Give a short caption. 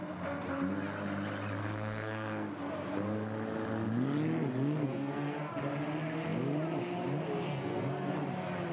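Several banger race cars' engines running hard on an oval track, their notes rising and falling as they accelerate and lift off.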